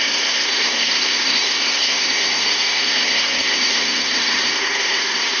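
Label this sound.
belt sander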